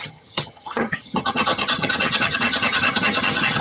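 A scratch-off lottery ticket's coating being scratched away with a round token: a few light taps, then from about one and a half seconds in, rapid back-and-forth scraping strokes, about ten a second.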